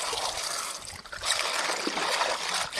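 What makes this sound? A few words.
water splashing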